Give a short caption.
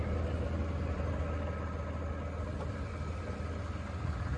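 2005 Ram 3500's 5.9-litre Cummins inline-six turbo diesel idling steadily.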